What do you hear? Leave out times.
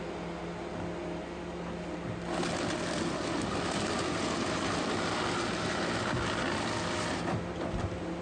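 Ponsse Ergo harvester running steadily on its diesel engine and hydraulics.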